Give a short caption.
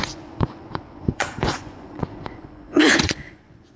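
Mouth noises from a voice performer: a few sharp lip clicks and smacks.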